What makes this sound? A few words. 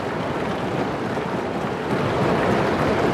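crowd applause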